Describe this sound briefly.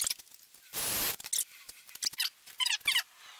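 Hand-work sounds: a rapid run of small clicks and scrapes from pliers and small plastic and metal parts being handled, with a few brief squeaks and two short louder rustles.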